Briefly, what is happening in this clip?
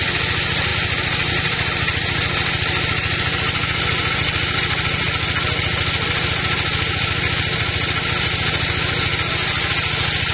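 Sawmill bandsaw cutting lengthwise through a teak log: a steady machine drone with a hiss of the blade in the wood, running without a break.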